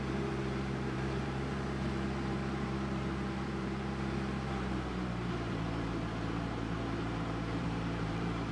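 Boatyard travel lift's engine running steadily while it holds a sailboat in its slings, settling to a slightly lower pitch about halfway through.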